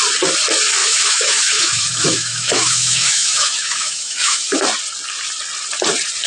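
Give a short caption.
Meat and tomatoes sizzling as they fry in rendered animal fat in a wok, while a wooden spatula stirs and scrapes against the pan in quick, irregular strokes. The sizzle slowly dies down.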